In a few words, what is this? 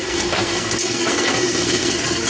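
kettle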